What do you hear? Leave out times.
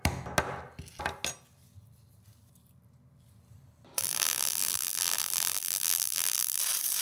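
Small steel pieces clinking and scraping as they are packed into a square steel tube canister.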